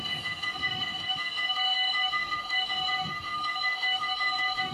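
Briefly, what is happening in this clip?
Level crossing bells ringing rapidly and without a break, a high ringing with a fast pulse, as the crossing closes.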